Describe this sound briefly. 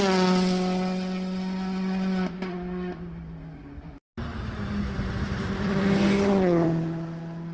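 Rally cars passing one after another at speed. Each car's engine grows louder as it nears and its note drops in pitch as it goes by. The sound cuts off suddenly several times between passes.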